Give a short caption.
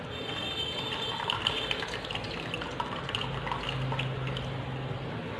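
Milk trickling and dripping through a plastic strainer into a steel bowl.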